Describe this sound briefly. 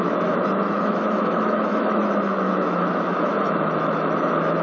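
Steady cabin noise of a jet airliner in flight: engine and airflow noise heard inside the passenger cabin while descending.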